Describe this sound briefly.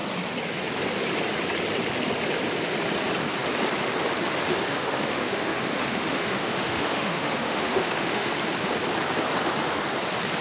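River water rushing and splashing over rocks in a small cascade, recorded close to the falling water: a steady, unbroken rush.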